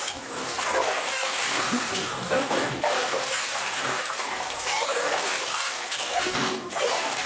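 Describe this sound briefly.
Rubber boots wading through shallow muddy water, one splashing, sloshing step after another, the feet sinking into the soft mud.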